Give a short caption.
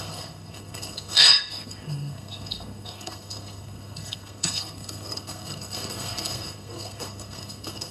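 A utensil stirring thick brownie batter in a glass mixing bowl, clinking and scraping against the glass, with a few sharper knocks.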